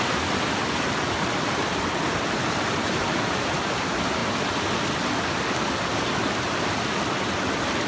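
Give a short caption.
Fast mountain river rushing over rocks close by: a steady, unbroken whitewater noise.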